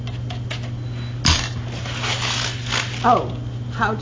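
A sharp knock as a plastic glue bottle is set down on a cutting mat, followed by the rustle and crinkle of crepe paper strips being handled. A steady low hum runs underneath.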